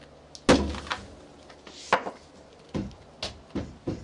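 A rotted wooden post's base being knocked and shoved, giving several sharp wooden knocks, the loudest about three-quarters of a second in. The post's bottom is eaten away by carpenter ants and it no longer carries any weight, so it moves freely.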